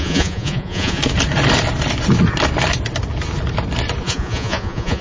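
Paper burger wrapper crinkling and rustling as it is unfolded and handled, a dense run of crackles about one to three seconds in, then fewer.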